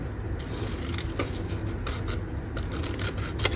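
Small craft scissors snipping through a scrap of stamped white card: several faint, short snips at an irregular pace.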